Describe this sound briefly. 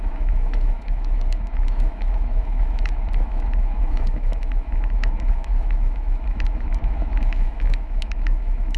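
Loud, steady wind buffeting on a handlebar-mounted camera on a road bike riding at speed, over the hiss of the tyres on a wet road, with frequent small clicks and knocks.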